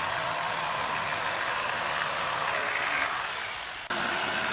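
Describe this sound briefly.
Electric jigsaw sawing through wooden pallet boards, a loud steady buzz of the blade cutting.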